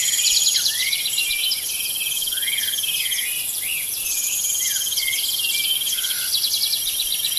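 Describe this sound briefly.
Insect and bird chorus: a steady high insect hiss with chirping calls and short whistles.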